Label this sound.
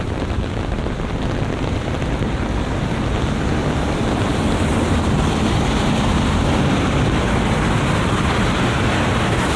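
rain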